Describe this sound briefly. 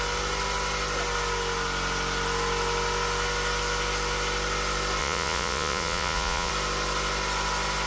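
A car engine idling steadily.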